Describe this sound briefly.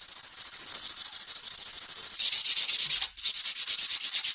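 Silicon carbide sandpaper rubbed rapidly back and forth by hand over the bare metal body of a scale-model car, a fast steady scratching.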